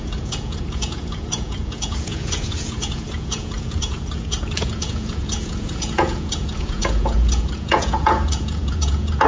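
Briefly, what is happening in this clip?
Mechanical carriage clocks ticking quietly and steadily.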